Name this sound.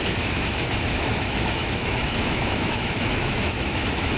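freight train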